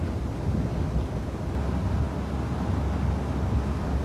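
Low, uneven rumble of wind buffeting the microphone on the open deck of a moving boat, with the boat's engine and hull noise underneath.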